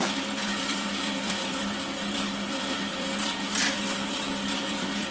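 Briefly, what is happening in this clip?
Steady low machine hum from welding gear, with a few light knocks and clicks as the welding torch and its cable are handled against the steel frame.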